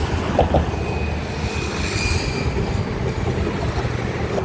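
Wind buffeting the microphone over a steady rumble of road traffic passing on the bridge.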